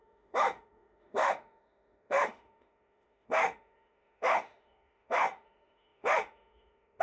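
A small black-and-white dog barking repeatedly: eight barks about a second apart, in an even rhythm.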